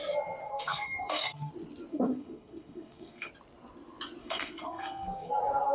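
Metal spatula knocking and scraping against a metal kadai (wok) as roasted peanuts are tipped out of it: a handful of separate sharp clinks.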